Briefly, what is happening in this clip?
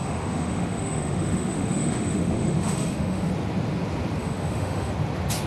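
Freight train cars rolling steadily past over a grade crossing.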